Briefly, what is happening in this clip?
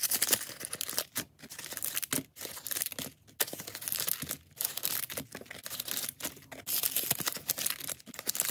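Plastic sleeve covers of Disney Lorcana booster packs crinkling and tearing as the foil booster packs are pulled out of them, with the foil wrappers rustling; a dense run of crackles with a few short pauses.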